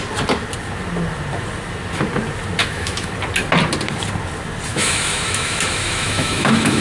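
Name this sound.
wheelchair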